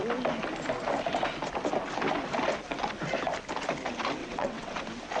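Horses galloping: a fast, irregular clatter of hoofbeats.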